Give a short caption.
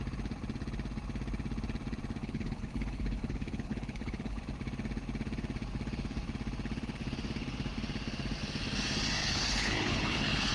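Enduro dirt bike's engine running steadily while riding a dirt track, heard from the rider's helmet.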